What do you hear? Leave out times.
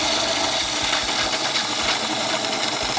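Gouge cutting a spinning wooden top blank on a wood lathe: a steady shearing hiss of the cut.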